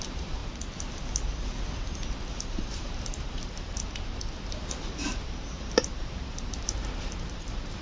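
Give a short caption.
Pet rat licking and nibbling soft food off a metal spoon: quick, irregular little clicks and smacks.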